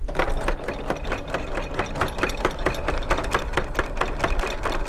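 Anchor windlass running chain, the links clattering over the gypsy in a quick, even rhythm that starts just under half a second in.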